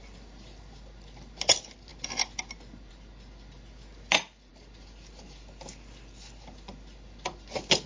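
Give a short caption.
Brass parts of a Japanese 40-day wall clock movement clinking and tapping as the plate and wheels are lifted off and set down.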